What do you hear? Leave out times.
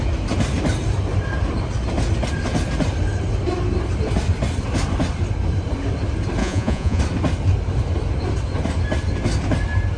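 Container wagons of a diesel-hauled freight train rolling past on jointed track, with a steady low rumble and wheels clattering over the rail joints.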